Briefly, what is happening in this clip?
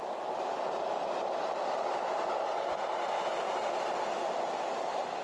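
Storm surf breaking on the shore.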